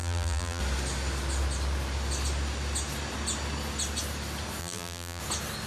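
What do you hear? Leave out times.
Paint roller squeaking as it is rolled back and forth over a boat hull, laying on antifouling paint.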